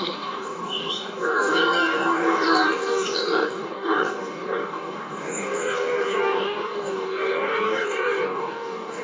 Deer rut - Brame Cerf 02
Deer rut - Brame Cerf
OKM II binaural capsules
ZoomH5
Senheiser MKE600
nature, deer, animals, forest, cerf, field-recording